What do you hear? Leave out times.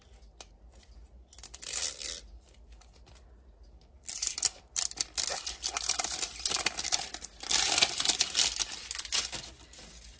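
Toy packaging being torn open and crinkled.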